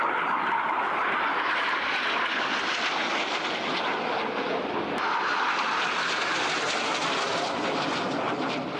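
Red Arrows BAE Hawk jet passing low overhead, its Adour turbofan making loud, rushing jet noise. The noise comes in suddenly at the start, holds throughout and swells again about four and a half seconds in.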